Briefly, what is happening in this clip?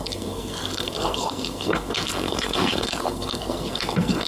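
Close-miked chewing and mouth sounds of a person eating rice mixed with dal by hand.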